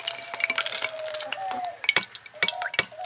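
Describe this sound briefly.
Fried cauliflower pakoras being lifted out of hot oil with a wire skimmer and dropped into a wire basket.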